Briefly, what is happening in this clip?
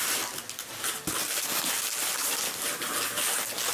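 Rustling and scattered light knocks of a cardboard shipping box and its packing being handled as its flaps are folded shut.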